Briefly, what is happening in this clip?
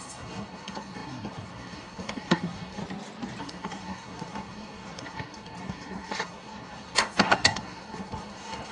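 Screwdriver turning the screws of a Whirlpool top-load washer's mechanism mounting.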